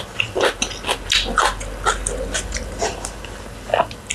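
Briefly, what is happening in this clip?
A person eating close to the microphone.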